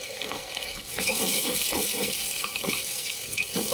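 Sliced onions sizzling in hot mustard oil in a pressure cooker. The sizzle grows louder about a second in, with scattered clicks of a spoon stirring against the pot.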